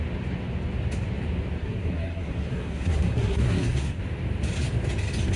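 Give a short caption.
Electric bus driving on a wet road, heard from inside the passenger cabin: a steady low rumble that swells and eases, with scattered rattles and clicks.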